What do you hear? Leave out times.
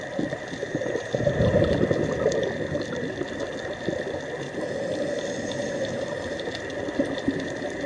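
Underwater ambience heard through a diver's camera housing.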